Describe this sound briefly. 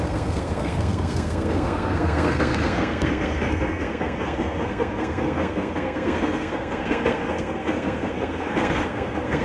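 Vintage New York City subway train running along the line, heard from aboard.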